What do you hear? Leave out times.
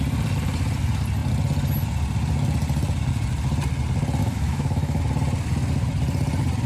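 Several Royal Enfield-style single-cylinder motorcycle engines running just above idle with a rapid, even beat as the bikes are ridden slowly at walking pace.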